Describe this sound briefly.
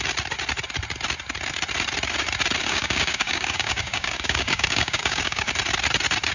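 Spirit of Freedom consumer firework fountain spraying sparks.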